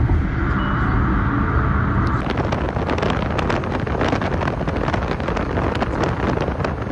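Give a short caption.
Wind rushing and buffeting on the microphone over the steady low rumble of a moving vehicle.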